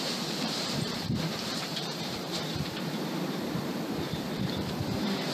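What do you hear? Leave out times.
Steady rushing wind noise on the microphone.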